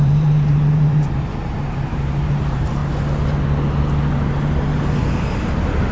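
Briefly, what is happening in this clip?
A motor vehicle engine running, a low steady hum.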